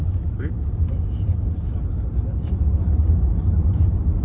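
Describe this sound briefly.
Steady low rumble of road and engine noise inside the cabin of a moving Toyota sedan.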